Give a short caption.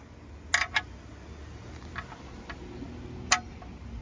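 A wrench clicking and clinking on the oil pan drain plug bolt as it is tightened back in.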